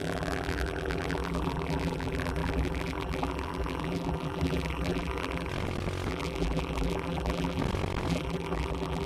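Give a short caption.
Roketa 250cc dune buggy's CN250 single-cylinder four-stroke engine running steadily through its exhaust while driving, with road and wind noise.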